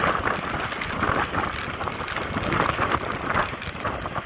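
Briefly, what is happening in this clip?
Wind rushing and buffeting over the microphone of a moving motorcycle, an uneven noise that swells and dips, with no clear engine note.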